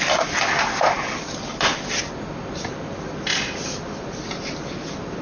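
Paper pages of a handmade junk journal rustling and crackling as it is handled and laid flat, with a sharp tap about one and a half seconds in and a softer rustle later on.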